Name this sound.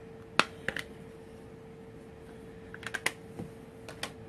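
craft supplies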